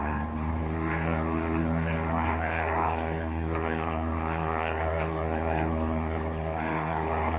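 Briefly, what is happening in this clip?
Avro Lancaster bomber's four Rolls-Royce Merlin V12 piston engines and propellers, a deep steady drone as it flies past low.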